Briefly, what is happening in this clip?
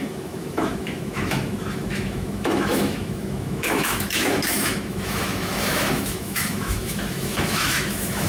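Nail-art supplies being rummaged through and handled: scattered small clicks, knocks and rustles.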